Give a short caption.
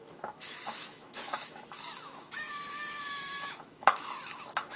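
Kyosho Komatsu remote-control model excavator's small electric motors and gearboxes whining in four stop-start bursts as the boom and bucket move.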